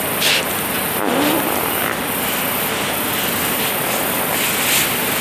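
Steady high-pitched chorus of insects, with a few short chirps and one short falling squeak about one and a half seconds in.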